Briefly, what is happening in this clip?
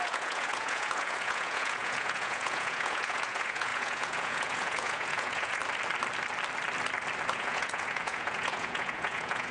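Theatre audience applauding after a monologue.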